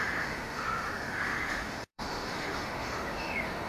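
Crows cawing, harsh calls roughly a second and a half apart, over a faint steady high chirring, with a short bird chirp later on. The sound cuts out completely for an instant about halfway through.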